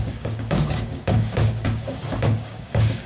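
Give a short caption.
Flour dough being kneaded by hand in a plastic bowl, the bowl knocking on a stainless-steel counter with each push.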